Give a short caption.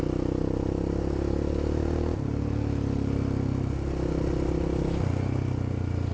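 Yamaha Raptor 700's single-cylinder four-stroke engine running under way.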